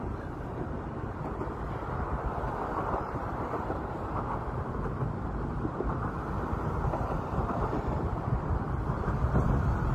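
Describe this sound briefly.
Steady rumble of city trains and road traffic, even and unbroken with no single standout event.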